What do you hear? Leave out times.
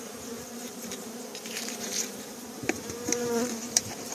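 Honey bees buzzing in a steady, dense hum over the open top of a hive.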